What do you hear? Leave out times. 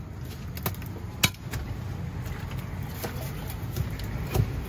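Large curved knife chopping through catla fish on a wooden log chopping block.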